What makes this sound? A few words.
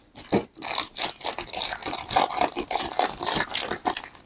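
packaging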